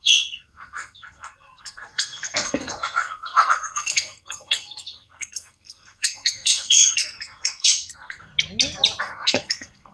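Water splashing and dripping in a steel basin as a newborn macaque is rinsed, with many short high-pitched chirps and squeaks throughout. The splashes are busiest past the middle.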